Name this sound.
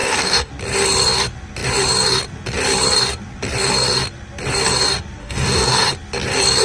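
rotary tool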